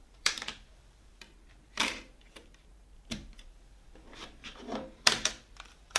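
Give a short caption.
Plastic CD jewel case and disc handled on a wooden table: a string of sharp plastic clicks and clatters as the disc is pressed onto the case's centre hub and the case is moved.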